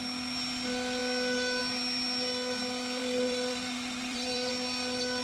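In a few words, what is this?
CNC router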